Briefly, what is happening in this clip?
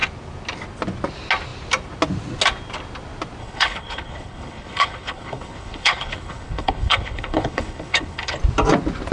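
Irregular sharp clicks and taps, a few of them loud, as a new drive belt is handled and fed down into a Nissan 350Z's engine bay.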